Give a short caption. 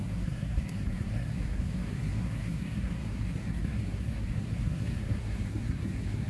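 A vehicle engine idling steadily, a low, even running sound with no change in pitch.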